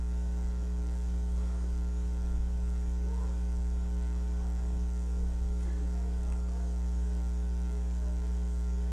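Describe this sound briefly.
Steady electrical mains hum with its overtones, carried through the recording's sound system. A few faint short sounds come over it.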